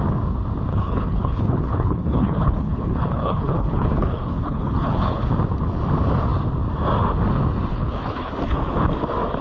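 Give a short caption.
Wind rushing over the microphone of a camera riding down a ski slope, together with the steady scrape of a snowboard sliding over firm, chopped-up snow.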